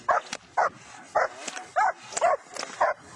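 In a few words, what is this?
dog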